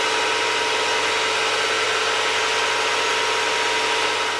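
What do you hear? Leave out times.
Small metal lathe running at speed, a steady whine of several tones with a noisy edge, as a button insert cutter turns down a small tape-drive spindle.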